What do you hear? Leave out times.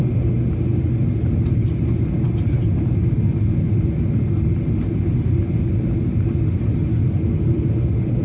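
Steady low rumble of engine and airflow noise inside the cabin of a Boeing 777-300ER on descent, with a faint steady high whine above it.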